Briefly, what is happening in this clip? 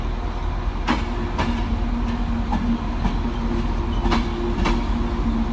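Irish Rail 201 class diesel-electric locomotive and its Enterprise carriages drawing slowly into a station.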